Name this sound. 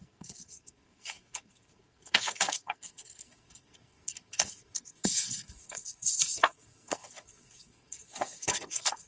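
paper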